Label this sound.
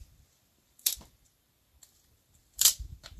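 clicks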